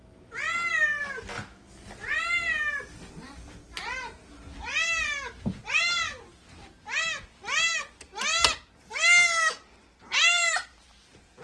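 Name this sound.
cat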